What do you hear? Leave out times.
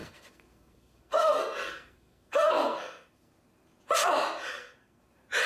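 A man gasping and panting in shock.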